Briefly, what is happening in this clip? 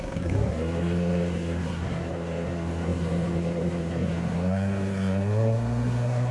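Stihl BR 800 Magnum two-stroke backpack blower running.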